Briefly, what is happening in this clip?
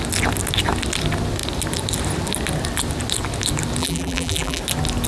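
A kitten chewing and lapping wet cat food close to the microphone.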